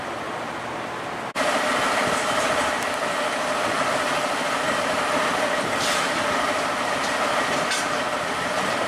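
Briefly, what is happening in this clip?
Street traffic with vehicles running.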